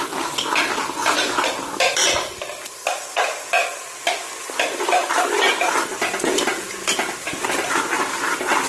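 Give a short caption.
Steel spoon scraping and clinking against the sides and bottom of an aluminium pressure cooker as onions are stirred in hot oil, over a light frying sizzle.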